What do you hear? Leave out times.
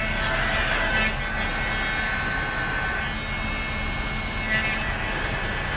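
Heat gun running steadily, its fan motor humming and blowing a constant rush of air as it warms the plastic of an e-brake handle.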